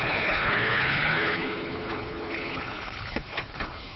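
A car engine revving up as the car pulls away, its pitch rising and the sound fading. Steady held tones follow, then a few sharp clicks near the end.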